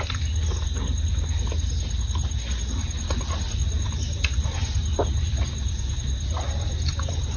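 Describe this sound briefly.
A man chewing and eating cooked chicken by hand: scattered soft clicks and mouth sounds over a steady low hum and faint thin high steady tones.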